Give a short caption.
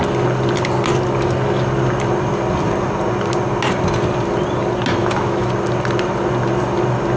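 Wooden spatula stirring soup in a metal pot, with a few light, sharp clicks as it knocks the pot's side, over a faint steady hum.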